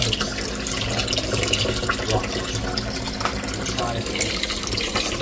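Ackee and saltfish cooking in a lidded frying pan beside a pot on the boil: a steady bubbling hiss with many light crackles.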